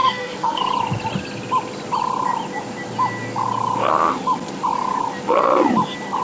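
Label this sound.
leopard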